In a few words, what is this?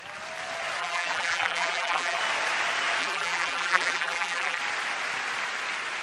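audience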